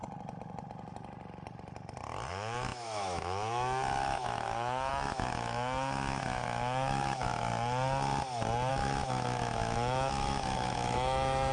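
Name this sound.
chainsaw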